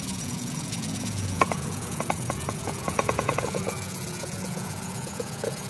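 Abrasive pad rubbing over the steel of an axe head under a steady hiss. About one and a half seconds in, a series of short animal chirps starts and quickens to a rapid run, with two more chirps near the end.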